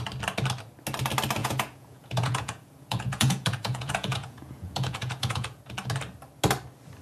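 Computer keyboard typing in quick bursts as a command is typed, then a single sharp key press about six and a half seconds in.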